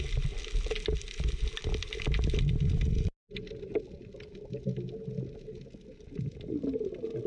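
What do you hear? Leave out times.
Muffled underwater noise picked up by a camera below the surface.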